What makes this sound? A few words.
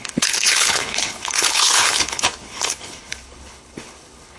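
card pack wrapper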